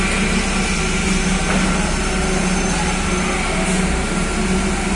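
Heavy construction machinery engines running at a steady drone, a constant low hum with no distinct knocks or bangs.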